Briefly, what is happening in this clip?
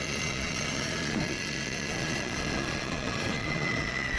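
Battery-powered snowblower running steadily while clearing snow, its electric motor whining at a constant pitch over the churning of the auger and the thrown snow.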